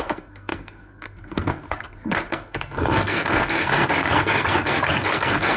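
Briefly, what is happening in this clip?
Manual pull-cord food chopper mincing onion: a few clicks and knocks as the lid goes on.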